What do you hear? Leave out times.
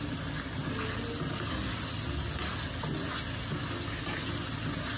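Pork, squash and tomatoes sizzling in a pan as they are stirred with a spatula.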